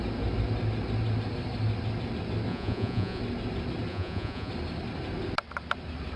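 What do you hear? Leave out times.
Steady low machine hum.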